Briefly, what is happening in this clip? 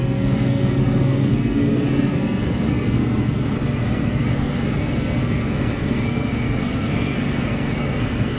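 Case IH Puma 240 CVX tractor's six-cylinder diesel engine running steadily, heard from inside the cab, a low drone with a faint higher whine over it.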